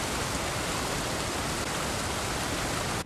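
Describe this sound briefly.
Small mountain waterfall rushing down a rocky gully, a steady full rush of water that cuts in and out abruptly several times. In the quieter gaps between these stretches there is a run of rapid clicks.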